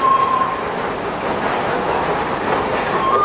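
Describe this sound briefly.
Metro station escalator running: a steady mechanical rumble and clatter, with short high-pitched squeals coming and going.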